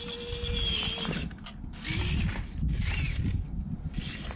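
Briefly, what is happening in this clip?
Orlandoo 1/32 Toyota Tundra micro RC crawler's small brushed gear motor whining in short stop-start runs, its pitch rising and falling with the throttle, with gravel clicking and crunching under the tyres.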